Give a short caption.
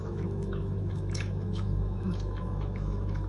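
A person chewing a mouthful of shrimp and rice, with scattered small clicks, over a steady low hum.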